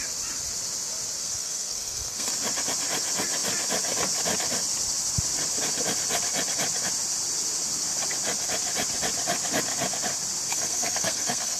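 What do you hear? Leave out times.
A ripe tomato rubbed back and forth on a handheld metal grater over a stainless steel bowl.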